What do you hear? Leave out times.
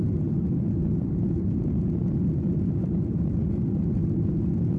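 Jet airliner's turbofan engines at takeoff power, heard from inside the passenger cabin: a loud, steady low rumble through the takeoff roll and lift-off.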